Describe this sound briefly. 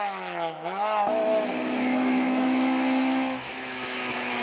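A rally car's engine being driven hard, its revs rising and falling repeatedly through gear changes.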